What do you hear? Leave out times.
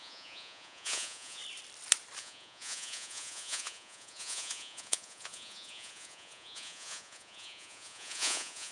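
Dry leaf litter rustling and crackling as dead sticks are gathered off the forest floor by hand, with a couple of sharp twig snaps.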